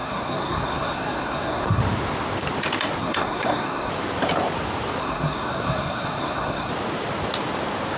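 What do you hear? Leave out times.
Steady high-pitched chorus of insects trilling in the grass, faint.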